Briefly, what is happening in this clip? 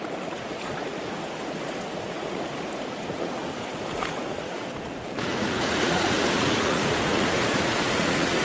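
Water rushing over the stones of a shallow, rocky small river, as a steady even rush.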